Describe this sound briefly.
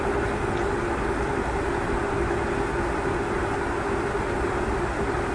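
Steady background noise with a faint, even hum, unchanging throughout; no distinct events.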